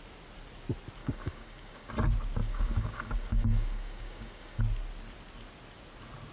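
Underwater knocks and thumps heard through the water: a few light taps about half a second in, then three heavier knocks, each trailing off in a short low rumble.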